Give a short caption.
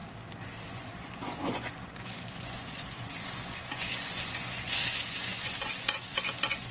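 Takoyaki sizzling in a cast-iron takoyaki pan, with the short scrapes and clicks of a pick turning the balls in their wells now and then, over a steady low hum.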